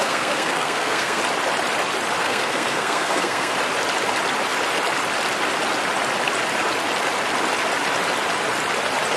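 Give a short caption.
Shallow mountain stream rushing steadily over rocks.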